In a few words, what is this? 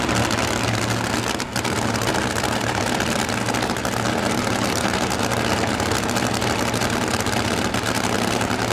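dragster engine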